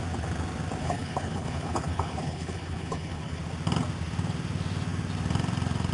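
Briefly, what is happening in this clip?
Vehicle engines running nearby in a race-track pit area, with a steady low engine note throughout.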